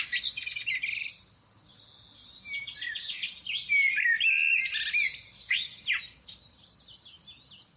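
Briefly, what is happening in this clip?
A songbird singing.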